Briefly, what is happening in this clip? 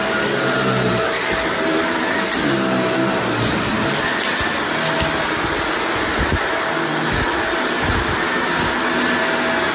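Shark DuoClean vacuum cleaner running on a carpet with a steady motor tone, sucking up sequins, glitter and toothpicks with frequent sharp clicks and crackles as the debris rattles up into the bin.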